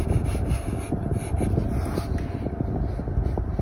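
Graphite pencil strokes scratching on sketchbook paper as a curved outline is drawn, over a steady low background rumble.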